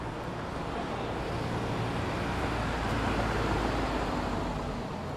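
A car driving past on a cobblestone street, its noise growing to a peak about two and a half to three and a half seconds in and then fading away.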